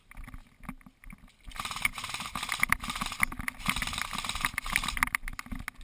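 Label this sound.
airsoft gun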